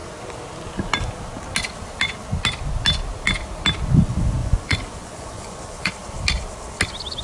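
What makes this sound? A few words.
knocking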